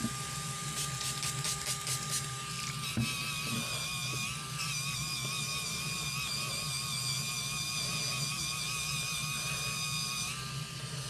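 Battery-powered spinning facial cleansing brush running with a steady, high motor whine as it is worked over the forehead and along the hairline. Its pitch wavers about four seconds in and it stops shortly before the end. A single click about three seconds in.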